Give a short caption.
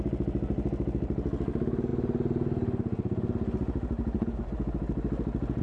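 KTM 690 Duke's single-cylinder engine running at low revs through an aftermarket exhaust with its baffle removed.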